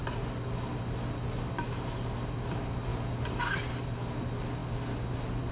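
Steady low hum of commercial kitchen equipment, with a few light clinks and taps of utensils, one near the start, one about one and a half seconds in and a ringing one just under three and a half seconds in.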